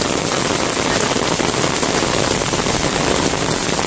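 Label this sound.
rain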